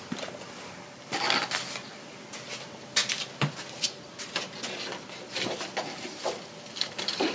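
Black plastic lattice panel being handled and set into place against a wooden porch frame: irregular light clacks, knocks and short scrapes of plastic on wood.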